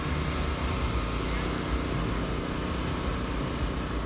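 Steady low rumble of an engine or motor running, with no breaks or sudden sounds.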